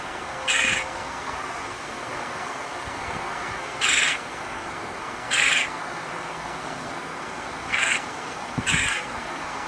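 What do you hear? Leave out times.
Woodpecker calling.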